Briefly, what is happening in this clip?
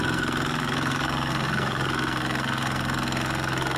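Kubota walking tractor's single-cylinder diesel engine running hard as the machine churns in deep mud, its pitch shifting a couple of times with the throttle.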